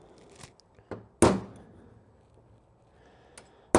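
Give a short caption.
Hammer tapping a steel pin punch to drive a stuck pin out of a Honda GL1100 Goldwing front brake caliper.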